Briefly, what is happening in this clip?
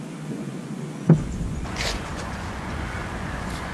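A boot kicking an Australian rules football.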